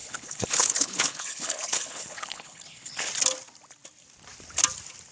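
Live carp thrashing in a pot holding a little water, with irregular wet slaps and splashes. The flapping comes in bursts, with a short lull about three and a half seconds in.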